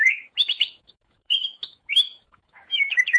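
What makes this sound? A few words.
leafbird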